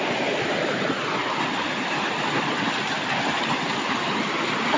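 River water rushing over a rock ledge in a steady, even rush, the current running strong after rain.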